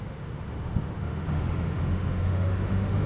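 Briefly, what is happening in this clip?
Steady low rumble of road traffic.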